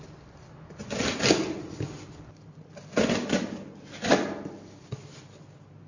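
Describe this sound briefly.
QSP Copperhead folding knife slicing through thick corrugated cardboard.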